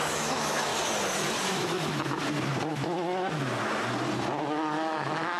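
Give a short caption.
Citroen C3 WRC rally car's turbocharged 1.6-litre four-cylinder engine at full throttle, revving up and dropping back through quick gear changes. It passes by in several short passes joined one after another, ending in a long steady high-revving run.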